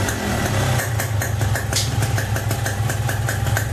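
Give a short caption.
Yamaha RX-King two-stroke single-cylinder engine breathing through a CB31 'cebong' aftermarket expansion-chamber exhaust, idling and being blipped: the revs rise and fall several times, with a rapid popping beat from the exhaust between the blips.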